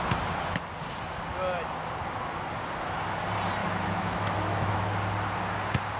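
A soccer ball struck hard with a sharp thud just before the end, over a steady outdoor background. A low steady hum, like a passing engine, sets in about halfway through.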